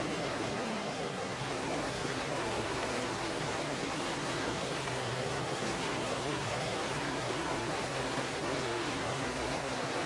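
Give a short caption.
Storm runoff rushing and splashing through a concrete storm-sewer diversion chamber and its pipes as a loud, steady rush of water.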